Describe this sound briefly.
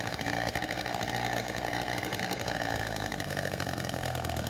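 Small 49cc gasoline bicycle engine running.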